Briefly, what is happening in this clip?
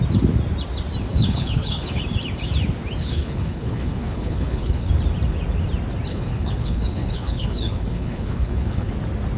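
Small birds chirping in quick, rapid runs of short notes, coming in three spells, over a steady low outdoor rumble.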